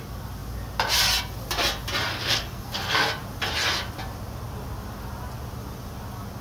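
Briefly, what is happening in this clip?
Metal spatula scraping and pushing diced onions across a hot steel flat-top griddle in short, irregular strokes, over a steady low hum.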